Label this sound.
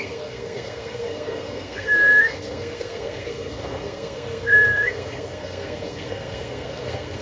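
cockatiel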